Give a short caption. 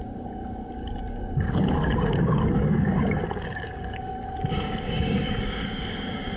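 Scuba diver breathing through a regulator underwater.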